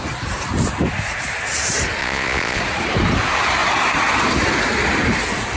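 Wind buffeting the phone's microphone, with a car passing on the street: its tyre noise swells to a peak about three and a half seconds in, then fades.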